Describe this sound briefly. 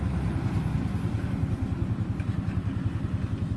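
Farm machinery engine running steadily.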